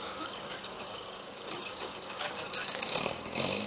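Off-road vehicle's engine running in the mud, revving up near the end, its pitch rising and then holding higher.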